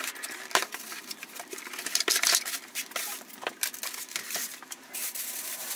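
Packaging being handled: a cardboard box and polystyrene foam packing, with a string of knocks, taps and scrapes, one sharp knock about half a second in. Near the end a plastic bag rustles as it is pulled off.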